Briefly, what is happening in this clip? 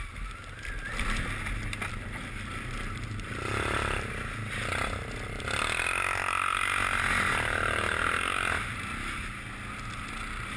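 ATV engine running as the quad is ridden along a snowy wooded trail.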